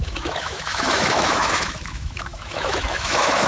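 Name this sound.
water splashing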